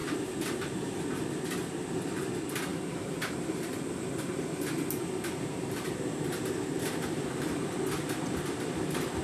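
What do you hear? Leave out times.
Candy Grand'O Vita 7 kg front-loading washing machine tumbling a half load in rinse water on a deep-rinse cycle: a steady churning of the turning drum with water sloshing and frequent light clicks.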